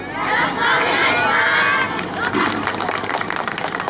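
A group of voices, children's among them, shouting together for about two seconds, then a run of irregular sharp clacks.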